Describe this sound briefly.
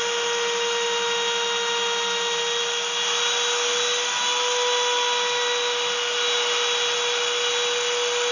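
CNC router spindle running with a steady high whine while its bit cuts decorative grooves into a laminated panel, with a hiss of cutting noise under the whine.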